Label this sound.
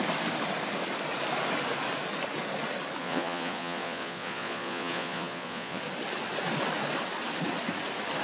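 waves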